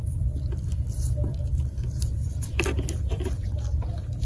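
Scattered light clicks and taps of gloved hands handling the detached iPhone X screen and phone parts on a tabletop, over a steady low hum.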